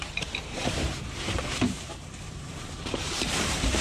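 Trash in a dumpster rustling and clattering as a gloved hand digs through plastic bags, bottles and cardboard. There are scattered light knocks, a sharper knock about two seconds in, and denser rustling near the end.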